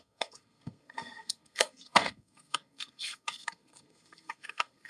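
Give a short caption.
Cardstock and paper pieces being handled on a tabletop.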